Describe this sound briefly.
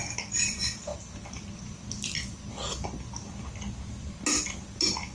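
Metal fork clinking and scraping against a glass plate.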